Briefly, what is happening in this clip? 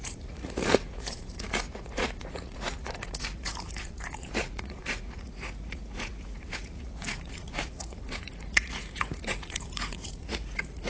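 Close-miked chewing of tortilla chips and burrito bowl food: many small crisp crunches throughout.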